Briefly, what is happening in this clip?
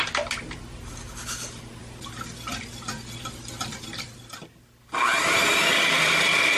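A wire whisk ticks and clicks against a glass bowl as cream is stirred.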